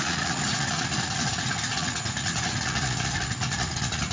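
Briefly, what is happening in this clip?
421-cubic-inch stroker LS V8 in a 1975 Buick LeSabre, running at a steady, loud idle with a deep exhaust note.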